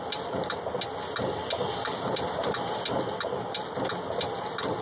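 Steady truck engine and road noise heard inside the cab while driving in heavy rain. Sharp ticks run through it, about four a second.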